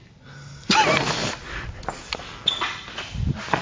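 Footsteps and scattered handling and movement noises, with a short voice sound about a second in and a low thump near the end.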